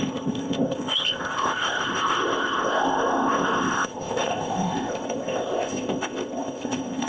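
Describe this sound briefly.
Car tyres squeaking on the smooth, painted floor of an underground car park while driving slowly.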